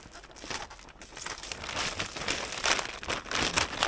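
Thin clear plastic film crinkling and rustling in irregular bursts as gloved hands press and smooth it flat over a window, busier in the second half.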